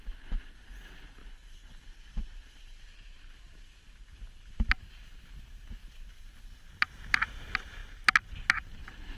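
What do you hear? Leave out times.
Snowboard sliding over groomed snow: a steady scraping hiss from the board's base and edges, broken by scattered sharp clicks and knocks.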